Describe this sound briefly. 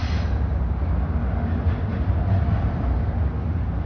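Double-stack intermodal freight train rolling past with a steady low rumble of steel wheels on rail.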